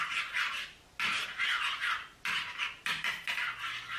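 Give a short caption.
A spoon stirring butter sauce, scraping and clinking against the dish in about six strokes.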